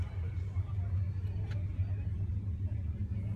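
A steady low rumble with faint voices in the background, and a single light click about one and a half seconds in.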